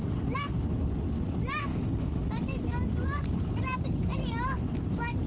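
Steady road and engine noise inside a moving car. Over it, a young child makes short, high-pitched, wordless rising squeals about once a second, coming faster in the second half.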